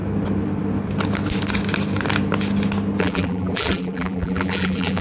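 Pokémon trading card booster pack wrapper crinkling and being torn open by hand, starting about a second in, with one loud, sharp tear a little under four seconds in, then more rustling of the wrapper and the paper insert.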